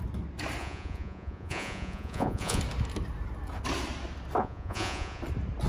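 Thuds and knocks on the timber of a wooden summerhouse, with the sharpest knock a little past the middle, over a steady low rumble and rushing swells of noise.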